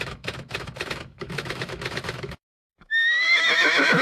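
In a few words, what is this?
animal call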